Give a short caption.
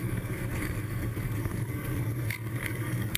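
Wind rushing over a handlebar-mounted GoPro's microphone and a mountain bike's tyres humming on tarmac during a fast downhill run.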